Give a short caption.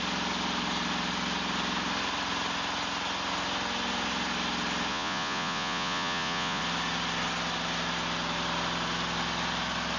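Diesel engine of a portable horizontal band sawmill running steadily while its band blade cuts along a log. The engine note shifts briefly a few times.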